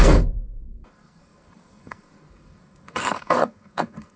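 A car's rear hatch shutting with a single loud thud just after the start, dying away within about a second. After a near-silent gap, four or five short crinkly scrapes near the end as a toy car's plastic blister pack is handled.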